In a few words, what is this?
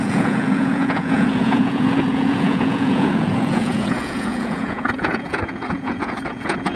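excavator engine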